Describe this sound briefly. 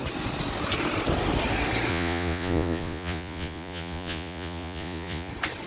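City street ambience: a steady low rumble of traffic with wind on the microphone.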